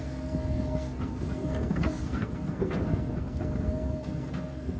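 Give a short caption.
Hydraulic excavator's diesel engine running steadily with a hydraulic whine that comes and goes, and irregular clanks and knocks from the bucket and arm as it pats down a mud embankment.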